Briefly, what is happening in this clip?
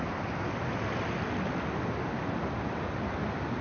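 Ocean surf on a flat sandy beach: a steady wash of small breaking waves running up over the shallows.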